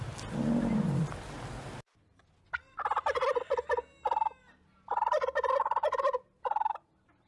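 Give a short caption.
An American bison gives three low bellows.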